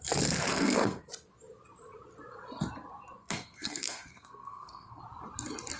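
Box cutter slitting the packing tape along a cardboard box's seam: one scraping cut lasting about a second near the start, then two short sharp clicks and softer scraping against the cardboard.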